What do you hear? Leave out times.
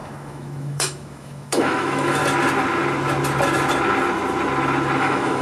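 A few sharp metal clanks as a steel plate and locking grips are set on the pillar drill's table.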